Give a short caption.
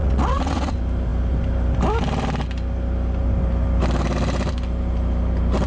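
Air impact wrench spinning up and hammering the planetary cover bolts tight on a Cat 740 rock truck's wheel end. It comes in about nine short bursts, each rising in pitch as it spins up, over a steady low hum.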